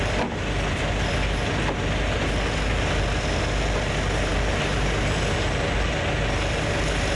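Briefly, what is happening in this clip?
Mobile crane's engine running steadily under load during a lift, heard from inside the operator's cab: a loud, constant noise over a low drone.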